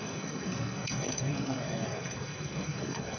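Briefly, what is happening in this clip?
Wrench and steel nuts clinking against the engine as the cylinder head of a Honda EP1000 generator is unbolted. There are a few sharp metallic clicks.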